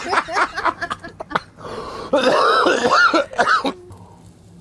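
A man laughing hard in quick pulses, breaking into coughing; it stops about three and a half seconds in.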